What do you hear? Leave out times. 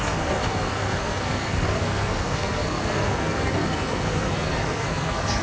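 Outdoor natural ambience with a steady hiss and small bird chirps now and then.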